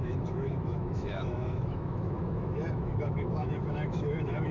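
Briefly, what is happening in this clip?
Steady road and engine noise of a car driving at motorway speed, heard from inside the cabin, with conversation going on over it.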